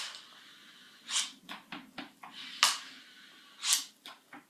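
Diabolo being spun up on its string with hand sticks: four short swishes, about one every second and a half, as the string whips around the spinning axle.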